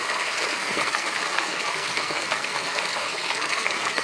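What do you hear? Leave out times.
A natural water cascade running steadily: an even rush of falling water with fine splashing and trickling, and hardly any deep rumble.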